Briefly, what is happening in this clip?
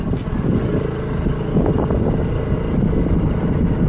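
Wind buffeting the microphone on a moving scooter, over the steady running of the scooter's small engine.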